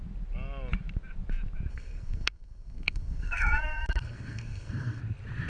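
Two short pitched cries, the second dipping in pitch and then holding. After them comes the steady swish of water and wind as a kayak is paddled across open water.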